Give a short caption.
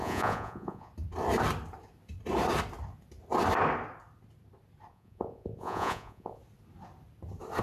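Kitchen knife chopping pumpkin into cubes on a white plastic cutting board.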